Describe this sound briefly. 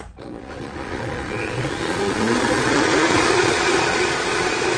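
Countertop blender blending a liquid satay dressing of water, sesame seeds, coconut milk and seasonings.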